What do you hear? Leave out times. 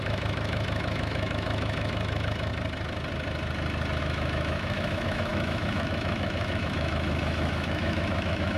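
UTB-Fiat 445 DT tractor's diesel engine idling steadily while it warms up after a cold start in freezing weather.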